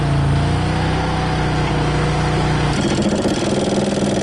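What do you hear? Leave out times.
Huskie HH100 hydraulic breaker hammer on a mini skid steer pounding a concrete slab.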